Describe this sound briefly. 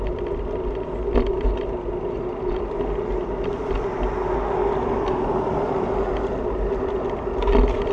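Ride noise from a bicycle-mounted camera rolling along a sidewalk: wind rumbling on the microphone and a steady droning hum, broken by a few sharp knocks as the bike goes over bumps and cracks.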